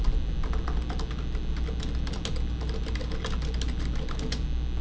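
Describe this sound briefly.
Typing on a computer keyboard.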